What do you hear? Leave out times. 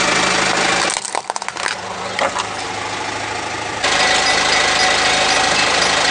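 Car engine idling as a tyre rolls slowly onto small plastic objects on pavement, with sharp cracks and crunches as they are crushed.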